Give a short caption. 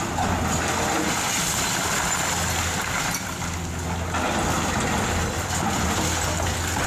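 A hydraulic excavator with a demolition jaw attachment crushing a concrete building. The diesel engine hums steadily under crunching and grinding of breaking concrete, with several sharp cracks and knocks of debris breaking off and falling; the loudest two come close together late on.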